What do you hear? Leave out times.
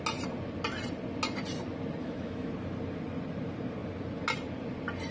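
Metal spatula scraping and clinking against a wok as the stir-fried vegetables are scooped out.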